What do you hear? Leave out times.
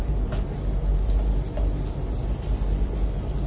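Butter melting and starting to sizzle in a nonstick wok as it heats for frying, with scattered small clicks and knocks.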